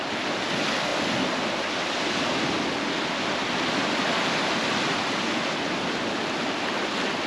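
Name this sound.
ocean waves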